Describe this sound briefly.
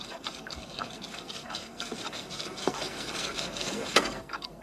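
Several mechanical clocks ticking together in overlapping rhythms.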